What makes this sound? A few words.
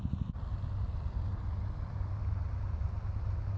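fishing reel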